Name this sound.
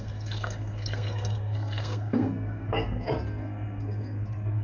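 pouring water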